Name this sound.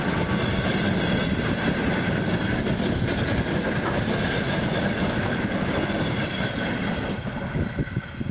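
passenger train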